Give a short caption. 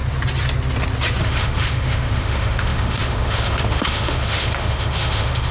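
Cardboard box being opened and unpacked: flaps, plastic-bagged parts and foam inserts rustling and scraping, with scattered sharp knocks and clicks, over a steady low rumble.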